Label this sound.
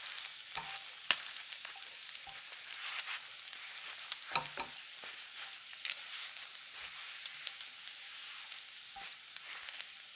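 frying pan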